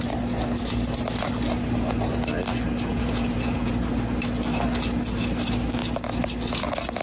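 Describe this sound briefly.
A metal spiral stake jabbing and grinding into a smashed flip phone's screen on concrete.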